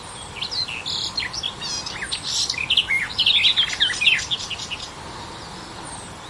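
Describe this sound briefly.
Garden warbler (Sylvia borin) singing.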